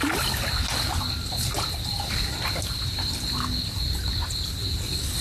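Outdoor ambience: a steady high-pitched insect drone over a low rumble, with scattered faint clicks and knocks.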